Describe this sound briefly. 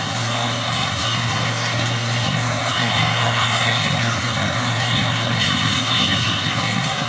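John Deere 2058 combine harvester running while cutting wheat, a steady low mechanical hum of engine and threshing gear.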